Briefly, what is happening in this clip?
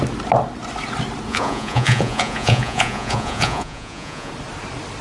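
Spoons knocking and scraping against a ceramic mixing bowl while soft cheese is stirred into a thick batter with a wooden spoon. The knocks come in quick runs.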